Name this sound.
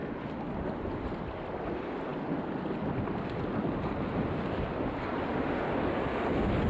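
river rapids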